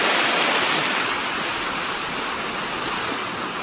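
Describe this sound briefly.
Open-sea waves rushing and splashing, with wind. The sound fades in.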